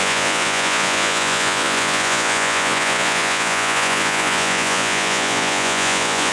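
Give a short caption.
Steady wash of sea surf breaking on a sandy beach, an even hiss with no distinct individual waves.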